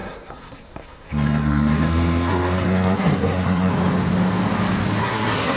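Old wartime lorry engine starting up suddenly about a second in, then running steadily with a deep, even drone.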